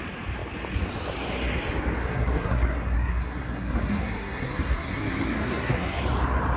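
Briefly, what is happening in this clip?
Wind rumbling on the microphone, with a vehicle passing.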